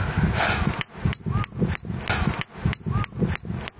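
Camp hammer driving a tent peg into the ground: a quick run of about a dozen sharp strikes, roughly three a second, starting about a second in.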